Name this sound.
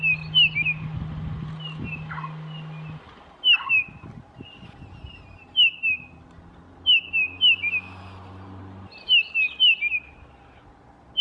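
bullfinch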